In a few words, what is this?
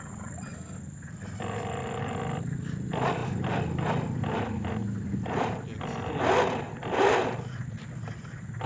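electric motor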